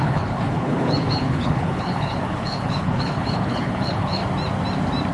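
A bird calling a fast, even series of short high chirps, about five a second, starting about a second in, over a steady low rumble.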